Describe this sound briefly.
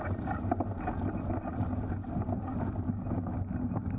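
Steady rumble of a Specialized Crux Elite X1 cyclocross bike ridden over a muddy course, with wind on the microphone and scattered sharp clicks and rattles from the bike.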